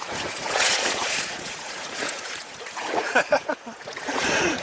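Choppy lake water splashing and slapping against an inflatable kayak as it is paddled with a double-bladed paddle, with wind on the microphone. The splashing swells twice, about a second in and again past four seconds.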